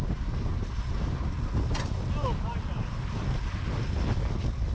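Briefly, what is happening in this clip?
Wind buffeting the microphone of a rider's camera on a fixed-gear track bike at race speed: a loud, steady low rumble.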